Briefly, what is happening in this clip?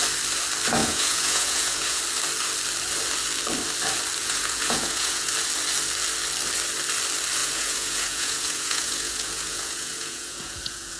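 Shredded cabbage and carrot sizzling in coconut oil in a nonstick kadai on a high flame, stirred with a wooden spatula that scrapes and knocks against the pan.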